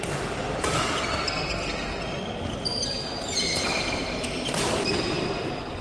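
Badminton rackets striking the shuttlecock in a fast doubles rally: four sharp smacks, two of them close together about four and a half seconds in. In between come short high-pitched squeaks of shoes on the court floor.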